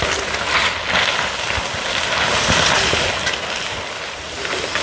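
Large sheet of polyethylene greenhouse film rustling and flapping in the wind, swelling and fading in gusts, with wind buffeting the microphone.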